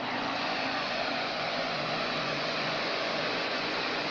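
Super stock pulling tractor's turbocharged, alcohol-burning engine running flat out under load as it drags the weight-transfer sled. It makes a loud, steady drone whose low tones shift a little in pitch about two seconds in.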